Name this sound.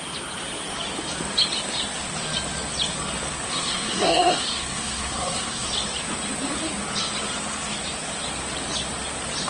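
water splashing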